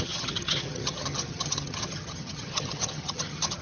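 A megaminx, the JP Galaxy Megaminx V2 M, being turned at speed during a solve: a fast, irregular stream of plastic clicks and clacks as its faces snap round, over a steady low background hum.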